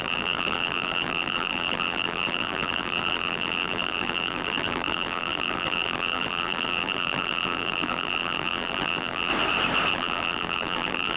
Jalan Similajau National Park, Bintulu, Sarawak, Maleisië - frogs by the sea
frogs by the sea. At first i was really surprised: amphibians and salt water doesn't seem like a healthy combination. But then i found out that bjust behind the beach raainwater pools were formed in the undergrowth. So now you can enjoy in audio the combination of sea and frogs
Malaysia, December 2007